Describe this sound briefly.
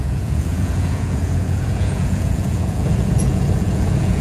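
Car engine and road rumble heard from inside the cabin while driving in slow traffic.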